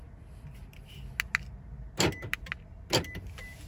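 Keys on a keyring being handled inside a car's cabin: scattered sharp clicks and jingles over a low steady hum, with two louder clunks about a second apart in the second half.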